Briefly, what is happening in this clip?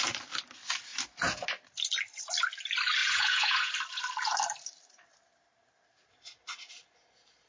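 Plastic food pouches crinkling and being torn open by hand, in several bursts of crackling.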